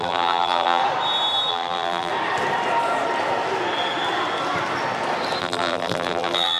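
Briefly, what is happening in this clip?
Din of a busy volleyball tournament hall: many players' and spectators' voices, with volleyballs being hit and bouncing on several courts, echoing in a large hall.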